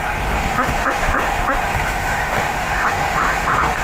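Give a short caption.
A flock of domestic ducks and geese calling.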